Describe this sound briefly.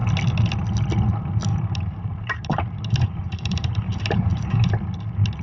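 Fat bike riding over a snowy trail: a steady low rumble of tyres and wind, with scattered knocks and rattles as the bike hits bumps.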